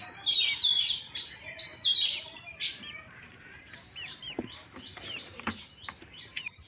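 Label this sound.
parakeet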